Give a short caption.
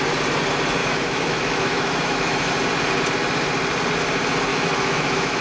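Tractor engine running steadily at an even speed, heard close from the driver's seat as the tractor drives along.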